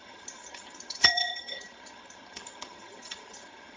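A metal spoon clinks sharply against a glass mixing bowl once, about a second in, leaving a short bright ring, while mayonnaise is scooped in; a few faint taps and scrapes of the spoon follow.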